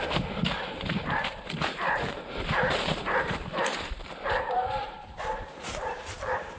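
Quick footsteps over rough ground, scuffing and knocking, with a hunting hound's voice breaking in now and then.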